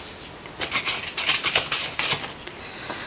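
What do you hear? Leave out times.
Edge of a metal palette knife scraping and tapping on a painted canvas in short strokes as it lays thin lines of black acrylic paint.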